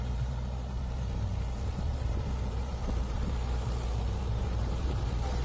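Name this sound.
tractor engine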